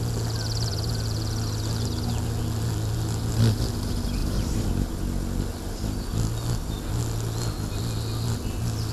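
Hummingbirds at a feeder: a steady low hum of beating wings with a few short, buzzy high-pitched trills, the first about half a second in and another near the end.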